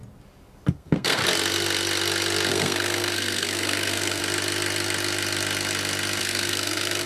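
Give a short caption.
A cordless drill pre-drilling pilot holes in a plywood subfloor, and a Makita cordless impact driver driving screws. There are several short runs.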